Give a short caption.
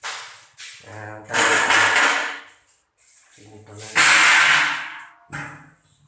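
Metal cabinet door being opened.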